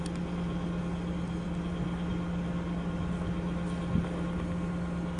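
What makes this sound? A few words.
machine hum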